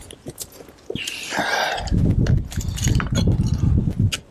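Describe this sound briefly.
Gritty scraping, crunching and light knocks of stone and mortar as the cover slab of a columbarium niche is worked loose by hand.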